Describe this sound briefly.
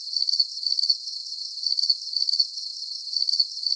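Cricket chirping in a steady, evenly spaced rhythm of short high-pitched chirps, with no other sound.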